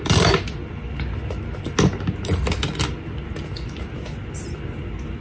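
Scattered light clicks and taps of small makeup tools and items being handled, with a louder knock about half a second in.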